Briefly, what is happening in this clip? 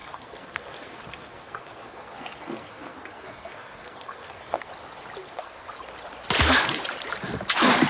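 Lake water lapping quietly against a wooden raft, with small knocks.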